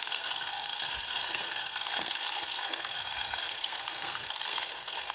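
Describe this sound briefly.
Hand chain hoist being hauled to lift a heavy load: the hand chain rattles through the hoist while its ratchet clicks, steadily throughout.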